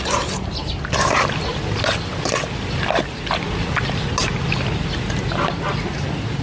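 Whole baby octopus being mixed into a thick chili-sauce marinade in a stainless steel bowl, by hand and with a metal spoon: wet squelching, with irregular sharp clicks of the spoon on the bowl.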